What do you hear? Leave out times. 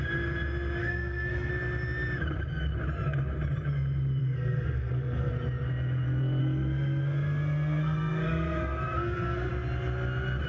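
Aston Martin Vantage GT3's V12 racing engine heard from inside the cockpit under hard acceleration, its pitch climbing through the gears.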